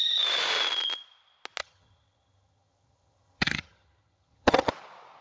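A 500-gram "We've Got Your 6" fireworks cake firing. A shot goes off with a loud burst and a whistle that falls slightly in pitch over about a second, followed by two small pops. Then come a quick cluster of bangs and, about a second later, another cluster that trails off into fading crackle.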